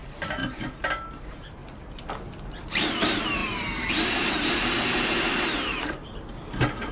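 Ryobi cordless drill turning the shaft of a wire stripping machine, run for about three seconds with a high whine. The whine wavers at first, holds steady, then drops in pitch as the drill stops. A few light knocks come before it, and one knock comes after.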